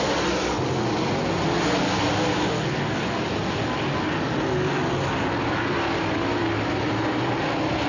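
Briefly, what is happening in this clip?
Dirt-track race cars running laps at racing speed, their engines a continuous loud drone that wavers in pitch and swells several times as the cars come past.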